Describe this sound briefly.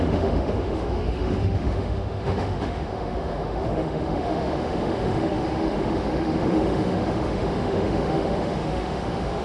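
Hankyu electric commuter train running, heard from inside the passenger car: a steady rumble of wheels and running gear.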